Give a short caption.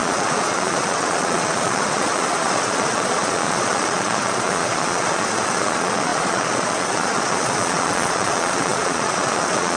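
Steady rushing of water pouring over a dam, an even noise that does not rise or fall.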